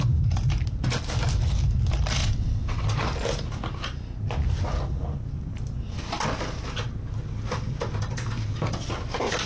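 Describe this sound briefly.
Foil trading-card packs from a 2013 Bowman Chrome box being handled and stacked on a table: scattered crinkles and light taps.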